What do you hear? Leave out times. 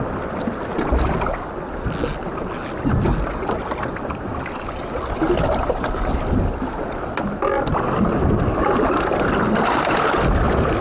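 Wind buffeting the microphone and water sloshing against a small boat.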